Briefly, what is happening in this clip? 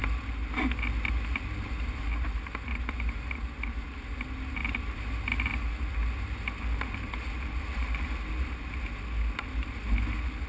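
Wind buffeting the microphone of a camera mounted on a hang glider in flight: a steady low rumble, with a few sharp clicks.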